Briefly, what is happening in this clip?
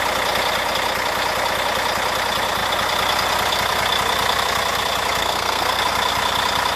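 Diesel engine of a 2007 Volvo 780 semi truck idling steadily.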